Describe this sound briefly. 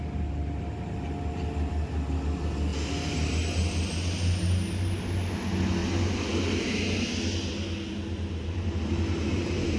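Class 175 diesel multiple unit approaching with its diesel engines rumbling.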